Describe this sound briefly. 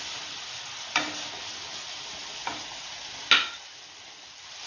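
Pork hocks frying in a reduced adobo sauce in an aluminium wok, with a steady sizzle. Tongs and a metal spoon scrape and clink against the pan now and then.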